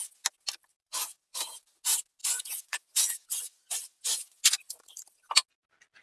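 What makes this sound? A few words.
hand scraping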